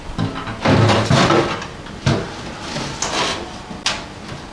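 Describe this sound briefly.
Freezer drawer of a fridge-freezer being pulled open and its contents handled: a series of clunks and scrapes.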